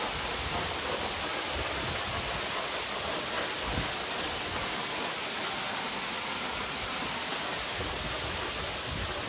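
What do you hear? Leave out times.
Duwili Ella waterfall, its water falling as fine spray just past the rock ledge.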